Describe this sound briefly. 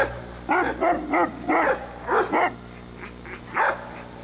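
Neapolitan Mastiff barking over and over in quick runs of short barks.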